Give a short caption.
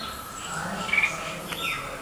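Red-whiskered bulbul singing.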